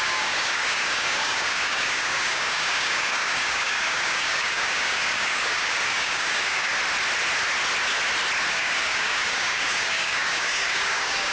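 Loud, steady audience applause, a dense even clatter of many hands clapping.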